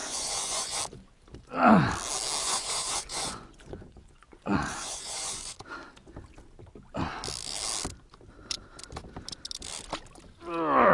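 A two-speed conventional fishing reel cranked in repeated bursts every two to three seconds as a fish is pumped and wound up from the depths. Several strokes carry a short falling moan, the loudest near the end.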